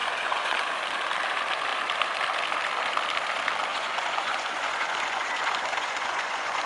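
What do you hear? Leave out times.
Steady splashing and trickling of running water, with small clicks and drips scattered through it.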